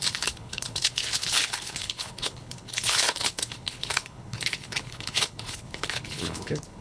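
Foil-lined wrapper of a Panini Donruss Optic trading-card pack crinkling and tearing as it is pulled open by hand, in quick irregular crackles, loudest about halfway through.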